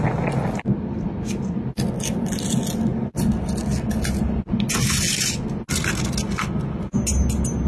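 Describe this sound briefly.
Kitchen handling sounds: a run of separate clicks, knocks and scrapes as a lid goes onto a cooking pot and a foil-lined oven tray is slid out, over a faint low hum.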